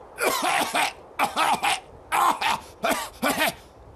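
A man coughing in a hard fit, cough after cough, about two a second.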